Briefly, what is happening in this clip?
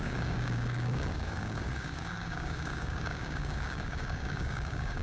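Tarot Y550 hexacopter's motors and propellers humming steadily in flight, heard close up from on board.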